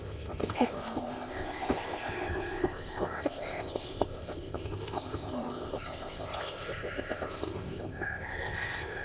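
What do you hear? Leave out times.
A flock of Ayam Cemani chickens clucking and calling.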